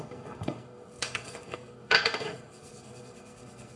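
A few light clicks as a salt container is handled and opened, then a short rattle of salt shaken out over a bowl about two seconds in, the loudest sound here.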